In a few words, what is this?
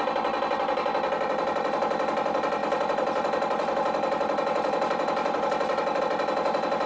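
milling machine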